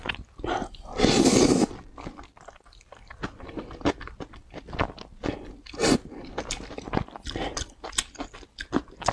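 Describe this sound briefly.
Close-miked eating of noodles: repeated slurping as strands are sucked in, between stretches of wet chewing and lip smacks.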